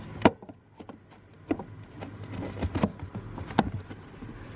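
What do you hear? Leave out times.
Chevrolet Camaro's replacement accelerator pedal assembly being handled into place: scattered clicks and knocks.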